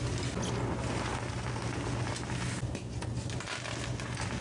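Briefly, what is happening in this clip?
Blocks of gym chalk crunching and crumbling as hands squeeze and break them apart: a dense, continuous run of crackles and crunches, over a steady low hum.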